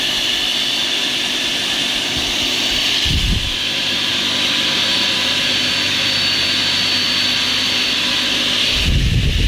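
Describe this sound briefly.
Wadkin PK circular saw bench running free with no cut being made: a steady high-pitched whine and hiss of the spinning blade and motor.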